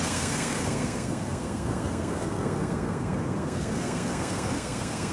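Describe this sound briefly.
Steady rush of sea surf and wind, with the wind buffeting the microphone.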